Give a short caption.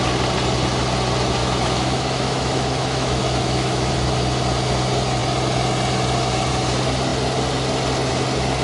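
JCB 16C-1 mini excavator's diesel engine running steadily while the machine slews and moves its arm.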